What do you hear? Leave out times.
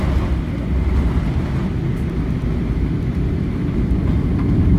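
Deep rumble heard from inside the cabin of a Boeing 787-8 jet rolling along the runway.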